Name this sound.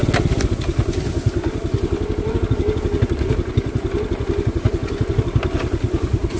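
motorcycle engine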